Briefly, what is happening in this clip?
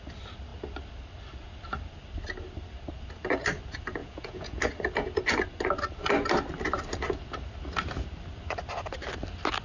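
Circuit cards being pulled out of and pushed into the plug-in card connectors of a Revox A77 reel-to-reel tape deck.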